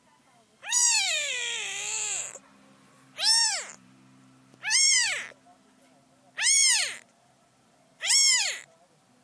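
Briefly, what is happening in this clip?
A very young kitten, its eyes just opening, mewing over and over.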